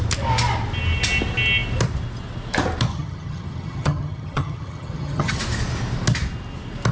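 Heavy butcher's cleaver chopping goat meat on a wooden chopping block: a string of sharp, irregular chops, roughly one a second.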